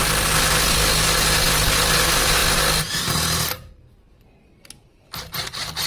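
Parkside PDSSA 20 Li A1 cordless impact driver hammering steadily on a 17 mm impact socket, working a wheel bolt tightened to 180 Nm until it breaks loose. The hammering stops about three and a half seconds in, followed by a few short bursts.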